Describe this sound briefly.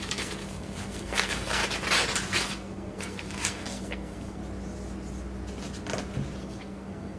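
Scattered rustling and clicking, in two clusters with a single sharp click between them, over a steady low hum.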